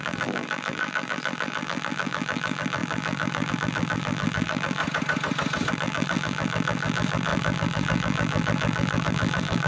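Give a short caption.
Single-cylinder diesel engine of a two-wheel walking tractor running steadily under load as it pulls a plough through field soil, a rapid, even chugging.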